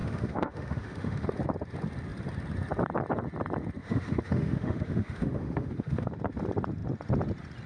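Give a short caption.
Wind buffeting the microphone while riding at speed, with motorcycle engine noise underneath.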